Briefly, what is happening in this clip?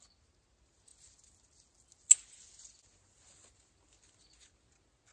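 Hand pruning shears snipping through bitter gourd stems.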